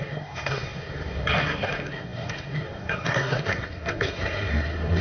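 Plastic spatula stirring sugar and water in a stainless steel pan. It knocks and scrapes against the metal side several times, and some knocks leave a short ring.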